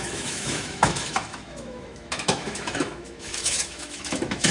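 Cosori air fryer oven's door pulled open and a metal tray of dough slid in onto the rack, making a series of clicks and metal knocks and clatters, busiest near the end.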